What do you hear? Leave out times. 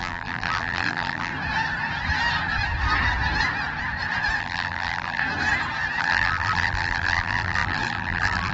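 A large flock of geese calling continuously, a dense chorus of many overlapping honks.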